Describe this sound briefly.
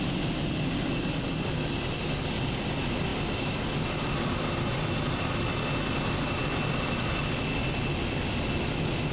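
Airbus A320's jet turbine running at the gate: a loud, steady high whine over a low rumble, unchanging throughout.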